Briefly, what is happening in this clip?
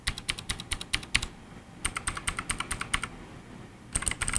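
ABKO Hacker K6600 mechanical keyboard with Kailh Blue clicky switches being typed on, in quick runs of sharp clicking keystrokes broken by short pauses.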